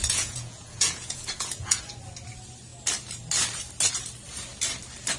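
Irregular light clinks and knocks of small hard objects, about ten in a few seconds.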